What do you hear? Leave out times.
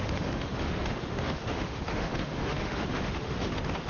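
Steady loud wind rush on the microphone of a Honda CB400 motorcycle cruising at highway speed, with the bike's engine and road noise mixed underneath.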